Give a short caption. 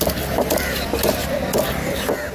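Large knife chopping through an emperor fish on a wooden cutting block, cutting it into steaks.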